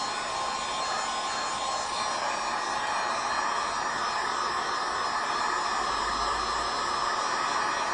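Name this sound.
heat gun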